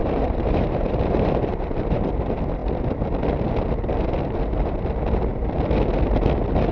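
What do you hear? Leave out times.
Wind on the microphone and the running engine of an Aprilia Sportcity Cube 250 scooter while riding: a deep, steady noise without a clear pitch.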